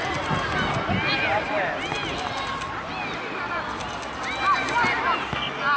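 High-pitched voices of young female players shouting and calling out briefly during a five-a-side football game, over the patter of running feet on the pitch.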